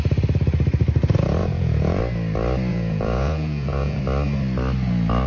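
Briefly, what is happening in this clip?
KTM RC 125's single-cylinder engine, breathing through a fitted Husqvarna 250 aftermarket silencer, running at idle.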